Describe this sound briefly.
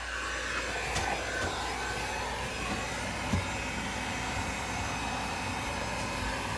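Electric heat gun running.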